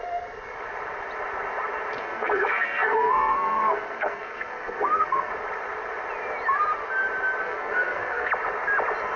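Realistic DX-160 shortwave receiver on the 40-meter band with the BFO on. Steady band hiss carries whistling beat notes that swoop up and down in pitch and now and then hold briefly on a steady tone as the band spread dial is turned across signals.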